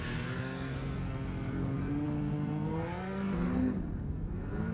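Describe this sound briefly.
Snowmobile engine running hard.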